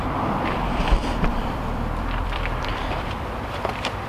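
Steady low outdoor rumble with a few faint knocks and clicks of the camera being handled and footsteps on concrete.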